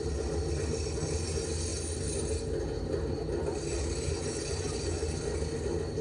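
Recorded industrial machine noise played through stage loudspeakers: a loud, steady wash of mechanical noise with thin, steady high-pitched whines over it.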